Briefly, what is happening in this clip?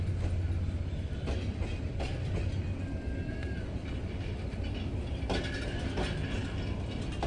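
Train pulling out of the station: a steady low rumble with irregular sharp clicks and knocks along the way.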